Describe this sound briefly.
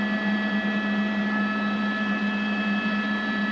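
Steady hum with several thin, high whining tones over a hiss: news helicopter cabin and engine noise heard through the crew's intercom.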